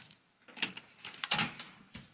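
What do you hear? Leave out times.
Hotel room door opened by its lever handle: a string of latch clicks and knocks.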